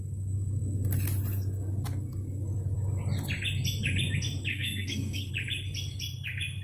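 A bird singing a quick run of about ten short, falling chirps, roughly three a second, starting about three seconds in and lasting some three seconds. Underneath is a steady low hum.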